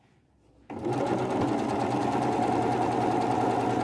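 Domestic electric sewing machine starting suddenly about a second in and then running steadily at speed, stitching a seam from edge to edge of the fabric.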